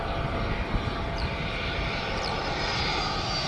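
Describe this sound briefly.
Gulfstream business jet on approach with its landing gear down, its turbofans giving a low rumble and a high whine.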